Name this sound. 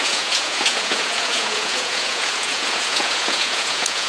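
rain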